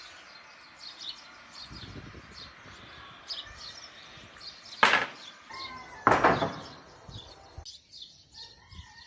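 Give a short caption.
Birds chirping continuously, with several longer, bending calls from fowl such as a rooster.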